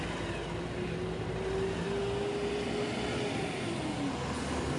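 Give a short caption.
Motorcycle riding in traffic with a snapped accelerator cable, its throttle worked by pulling the bare cable instead of the twist grip.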